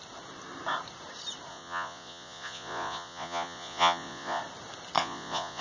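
Close-up whispering: short breathy words one after another, with several sharp clicks among them from about halfway through.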